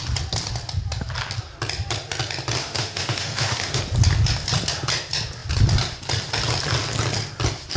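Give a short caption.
Rapid paintball fire at close range.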